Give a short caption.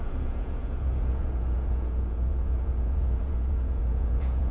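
Inside the cab of a Volvo FH12 480 truck under way: the straight-six diesel drones steadily under the road and tyre noise.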